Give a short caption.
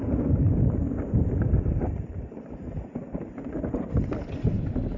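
Wind buffeting the microphone and tyres rumbling over a dirt trail while riding a Cube electric mountain bike, with frequent knocks and rattles from the bike over bumps.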